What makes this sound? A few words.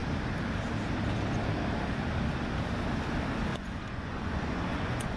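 traffic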